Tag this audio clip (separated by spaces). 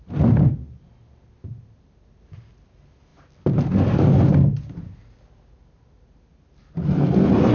chair metal steel wood